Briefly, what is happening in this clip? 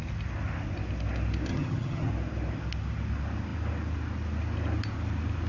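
Lockheed C-130 Hercules four-engine turboprop flying past.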